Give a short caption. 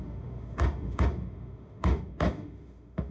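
A flat metal blade chopping down through a set cake of beeswax-and-tallow black ball onto a cardboard-covered board.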